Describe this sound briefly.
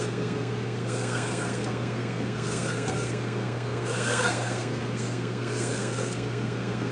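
Knife blade being sharpened on a multi oil stone.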